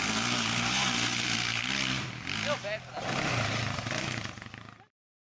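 Small quad (ATV) engine running under throttle, its pitch wavering up and down as it is ridden around a dirt track. The sound cuts off abruptly near the end.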